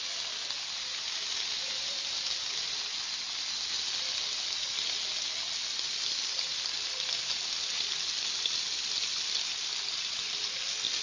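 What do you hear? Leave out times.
Tofu cubes frying in hot oil in a pan, a steady sizzle with fine crackling.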